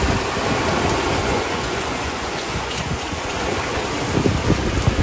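Seawater rushing and churning past a sailing catamaran's hull, with wind buffeting the microphone.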